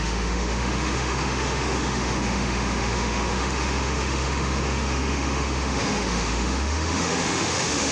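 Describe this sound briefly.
Heavy diesel paving machinery and trucks running.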